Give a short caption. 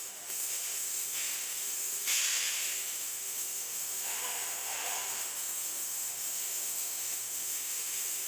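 Steady hissing noise from a steel fabrication workshop.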